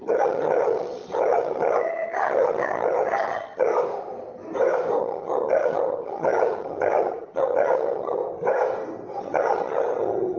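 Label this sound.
dogs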